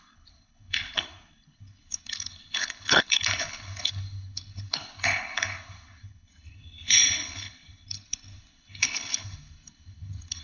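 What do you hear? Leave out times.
Clear slime packed with foam beads and soap cubes being handled and squeezed: soft squishing and crackling broken by a handful of sharp pops.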